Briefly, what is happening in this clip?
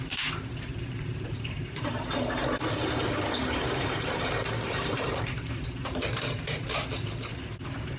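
Gatorade being poured from plastic bottles into an empty plastic laundry-detergent jug, in two stretches of trickling liquid, with a few sharp clicks and knocks of plastic bottles and caps being handled.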